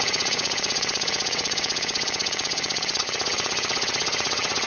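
An old belt-driven, single-cylinder air-cooled air compressor switches on suddenly and runs with a loud, fast, even pulsing of about a dozen strokes a second as it pumps up air pressure.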